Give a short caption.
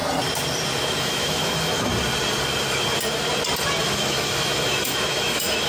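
Metal lathe cutting a cast yoke for a tractor PTO shaft.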